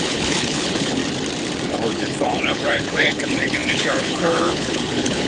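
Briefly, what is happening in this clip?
Rain hitting the windshield and roof, heard from inside a car driving on wet road, with the windshield wipers sweeping and a steady rush of tyre and engine noise.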